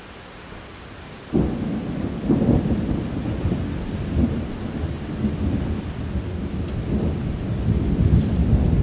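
Steady rain hissing; about a second in, thunder breaks in suddenly and goes on as a long, low rolling rumble that swells and eases several times.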